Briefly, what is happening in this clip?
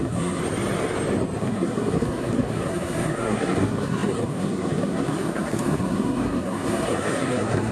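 Heavy machinery running.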